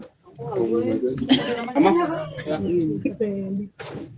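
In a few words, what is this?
voices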